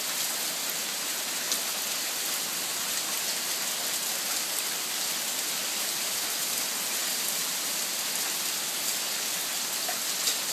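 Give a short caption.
Heavy fall of ice pellets (small hail) pelting the ground, parked cars and a fence: a steady, dense hiss with scattered sharper ticks of single pellets striking.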